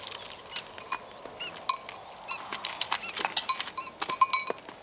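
Goat bells clanking and ringing irregularly as goats move over rock, more busily in the second half, with a few short high chirps.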